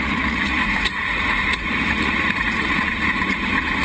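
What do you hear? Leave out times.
Dune buggy engine running steadily under load while driving across soft sand, picked up close from the buggy's own frame.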